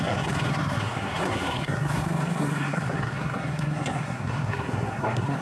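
An engine running steadily in the background, a low hum with a fast even pulse that slowly fades. A few light clicks and taps come from the plastic-framed air filter element being handled.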